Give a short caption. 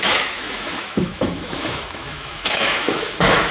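A few sharp knocks in an empty room over a steady hiss.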